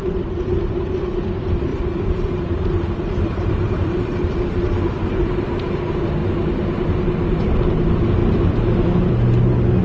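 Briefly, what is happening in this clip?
Steady rush of wind on a GoPro action camera's microphone and tyre noise from a bicycle rolling along asphalt.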